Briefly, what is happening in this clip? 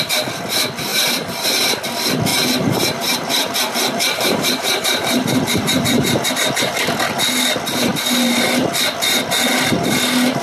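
Turning gouge cutting into a spinning wooden blank on a BURT wood lathe, the shavings coming off in a rapid, rhythmic scraping over the steady run of the lathe's motor.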